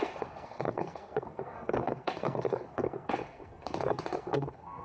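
A loosely secured GoPro rattling and knocking in its mount: irregular sharp clicks and knocks, several a second, with a brief gliding tone near the end.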